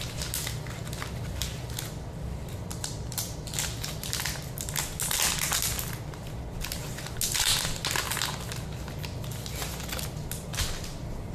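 Trading-card pack wrappers crinkling and tearing as card packs are opened and handled, with two louder crinkles, one about halfway through and one about two-thirds of the way through.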